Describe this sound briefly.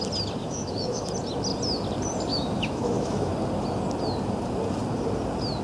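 Small songbirds chirping.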